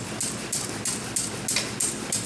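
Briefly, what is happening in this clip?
Wire whisk beating batter in a stainless steel mixing bowl.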